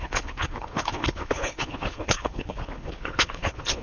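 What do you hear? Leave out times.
Close-miked eating of fatty braised pork belly: wet chewing and lip-smacking, a dense irregular run of sticky mouth clicks.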